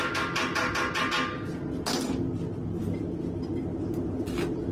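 Ringing metal strikes from a steel tool tapping rapidly on a welded steel air compressor tank, about five a second, stopping about one and a half seconds in. One harder strike comes about two seconds in and a faint one near the end, over a steady low hum.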